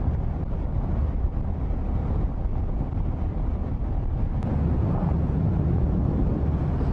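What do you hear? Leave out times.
Motorcycle engine and tyre noise under heavy wind rush on a helmet-mounted microphone, steady at highway cruising speed.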